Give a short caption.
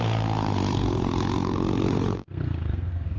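Small four-stroke single-cylinder engine of a Honda CRF110 pit bike revving up and dropping back again and again as it is ridden hard around a dirt track.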